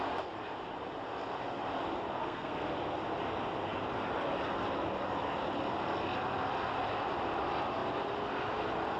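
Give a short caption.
A field of Hoosier Stock race cars running on a dirt oval, their engines a loud steady mass of sound whose pitch rises and falls as the cars accelerate and lift through the turns.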